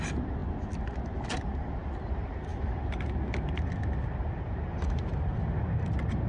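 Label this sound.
handling noise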